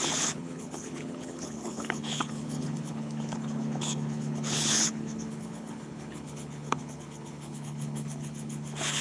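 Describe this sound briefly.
Boxer dog nosing and chewing in grass right at the microphone.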